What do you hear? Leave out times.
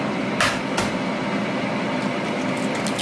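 Eggs knocked on a wooden cutting board and cracked one-handed into a glass bowl of milk. Several short sharp knocks and taps come over a steady background hum.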